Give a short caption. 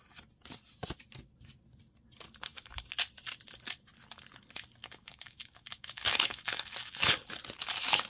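A foil Pokémon booster pack wrapper crinkling and being torn open by hand. Scattered crackles come first.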